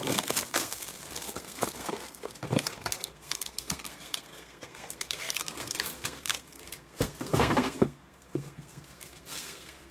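Plastic shrink wrap and a foil trading-card pack crinkling and tearing as a sealed card box is unwrapped and the foil pack inside is ripped open. Irregular crackles run throughout, with a louder rustle about seven and a half seconds in.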